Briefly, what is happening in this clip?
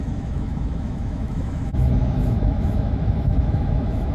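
A car's low, steady cabin rumble as it pulls up to a gate and idles.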